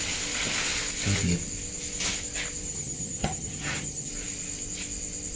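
Crickets trilling steadily at one high pitch, with a few faint clicks and a brief low voice sound about a second in.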